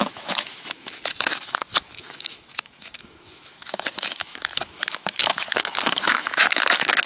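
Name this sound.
plastic packet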